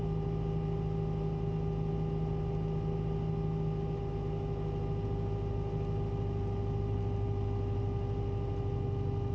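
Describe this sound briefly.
Light aircraft's audio airspeed-cue tone sounding over the steady drone of the engine and propeller.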